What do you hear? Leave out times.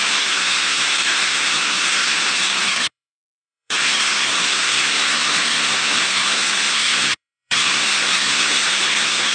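Heavy rain pouring down in a thunderstorm, a steady even hiss, broken by four brief dropouts to silence from the webcam stream.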